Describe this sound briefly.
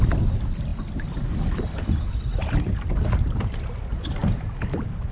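Wind buffeting the microphone, with water lapping and ticking against the hull of a fishing kayak in scattered small splashes.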